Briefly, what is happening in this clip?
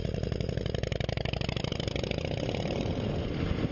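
1956 Harley-Davidson FLE Panhead's 74 cubic-inch V-twin running through Wassell mufflers.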